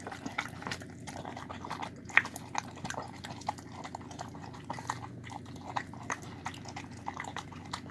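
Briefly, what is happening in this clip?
A dog eating a soft meal of shredded chicken, rice, beans and vegetables from a bowl.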